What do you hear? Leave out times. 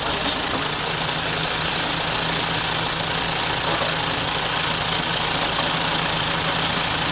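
A large truck engine running steadily.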